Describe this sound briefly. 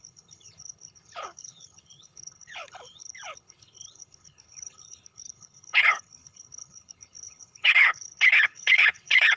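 Female grey francolin calling: a few sharp single calls.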